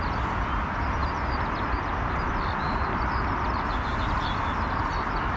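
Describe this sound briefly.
Wind rumbling on the microphone over a steady outdoor hiss, with birds calling faintly throughout.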